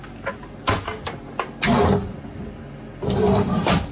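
Small wooden locker door under a boat's helm seat being handled: a sharp click from its catch about a second in, a couple of lighter ticks, then two longer scuffs as the door and seat are moved.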